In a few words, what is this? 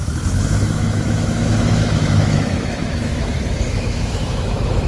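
diesel engine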